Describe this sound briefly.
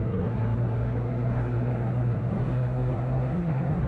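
Yamaha MT-07 parallel-twin engine with an Akrapovič exhaust running at steady cruising revs while riding, under a haze of wind rush.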